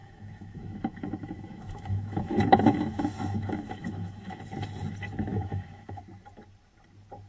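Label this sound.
sailboat hull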